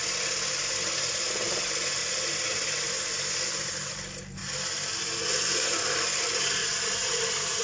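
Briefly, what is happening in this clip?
Electric hand mixer running, its beaters whisking raw eggs in a stainless steel bowl.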